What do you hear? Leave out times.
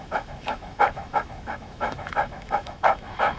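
Dog panting: quick, even, rhythmic breaths.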